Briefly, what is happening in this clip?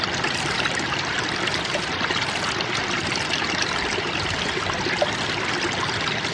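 Stream water lapping and trickling, a continuous, even rush of running water.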